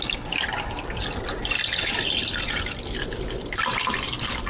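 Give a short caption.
Chicken cooking liquid poured from a pot through a fine-mesh stainless steel strainer into a bowl, splashing and trickling.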